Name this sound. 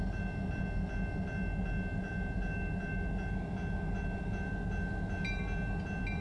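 diesel locomotive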